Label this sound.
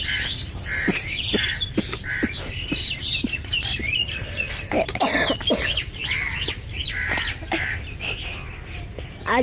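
bird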